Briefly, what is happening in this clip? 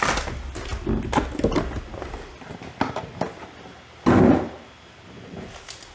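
Foil wrappers of trading-card packs crinkling and tearing as they are opened by hand, in irregular spurts with two short lulls.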